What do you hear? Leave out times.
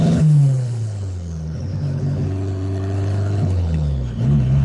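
Carbureted turbocharged VW Gol engine accelerating hard through the gears, heard from inside the cabin: the revs climb with a thin high whine rising alongside.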